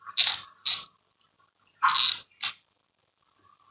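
Handling noise from a Shimano Stradic FL spinning reel as its spool is worked off the shaft: a few short scraping rattles in the first second and two more about two seconds in.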